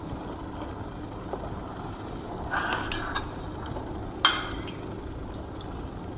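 A few light clinks and knocks of kitchen utensils and glassware being handled on the counter, a small cluster about two and a half seconds in and a sharper clink with a short ring a little later, over a steady low background hum.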